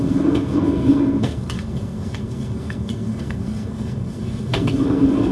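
Metal ladle scraping and knocking against a wok as fried rice is stir-fried over a wok burner, with a steady sizzle. Short clanks recur irregularly throughout, and a low drone swells during the first second and a half and again near the end.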